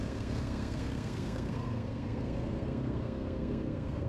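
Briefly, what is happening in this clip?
ATV engine running steadily while riding, its pitch shifting a few times as the throttle changes.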